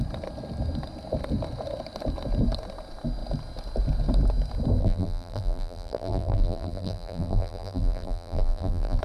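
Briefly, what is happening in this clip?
Muffled underwater sound picked up by a GoPro in its waterproof housing inside a crab trap: a low rumble of moving water with frequent irregular knocks and clicks.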